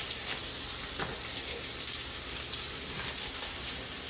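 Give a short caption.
Sliced smoked sausage sizzling in hot fat in a frying pan, a steady hiss with scattered little pops and crackles.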